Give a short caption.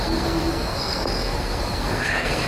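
Night forest ambience.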